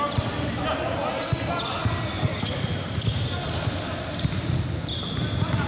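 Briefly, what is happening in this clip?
A basketball being dribbled on a hardwood gym floor during a game: repeated short bounces over the running play, with players' voices calling out.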